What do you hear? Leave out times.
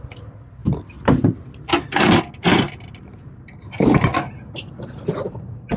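Irregular clatter and scraping of hard car parts being shifted and handled while searching for the removed DSP amplifier unit.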